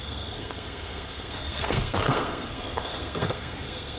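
Footfall crunching on dry leaf litter as a disc golf putt is thrown: two short, sharp sounds about two seconds in, over a faint, steady insect buzz.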